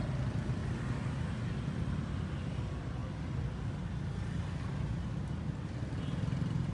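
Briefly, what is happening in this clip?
Steady low rumble of passing street traffic on a busy road.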